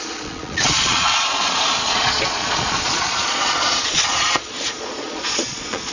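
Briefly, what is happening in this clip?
Handheld plasma cutter cutting through steel plate: a loud, steady hiss of the arc and its air.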